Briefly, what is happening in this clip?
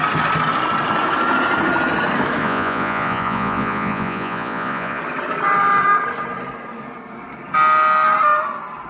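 Sound decoder in an H0-scale model of the ČSD T477 diesel locomotive playing diesel engine sound through the model's small speaker, with a thin whine rising slowly in pitch.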